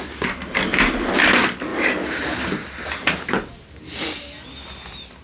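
A series of sharp knocks and rattling clatter. The busiest, loudest stretch comes about a half to one and a half seconds in, with a couple more knocks after it before it settles down.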